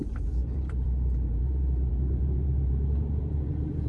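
Truck's diesel engine and road noise heard from inside the cab, a steady low rumble that grows louder about half a second in and then holds.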